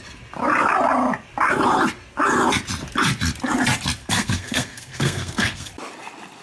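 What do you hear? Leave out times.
Small dogs vocalizing. A string of quick short sounds comes first.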